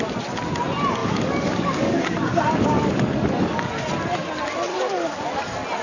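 Busy pedestrian street ambience: voices of several passers-by and café customers talking, with walking footsteps and scattered light clicks.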